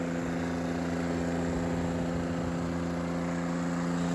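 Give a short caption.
1983 Kubota G6200's small three-cylinder diesel, fitted with a makeshift turbocharger, running hard.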